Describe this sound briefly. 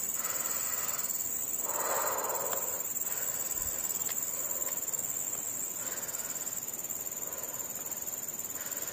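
A steady, high-pitched chorus of insects, crickets or cicadas, shrilling without a break.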